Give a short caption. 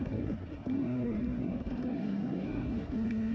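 Husqvarna TX 300 two-stroke dirt bike engine revving up and dropping back over and over under load on a steep, rutted trail.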